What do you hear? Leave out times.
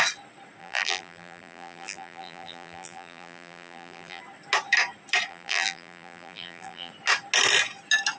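Metal fork and spoon clinking and scraping against a ceramic plate while eating: a few sharp clinks early.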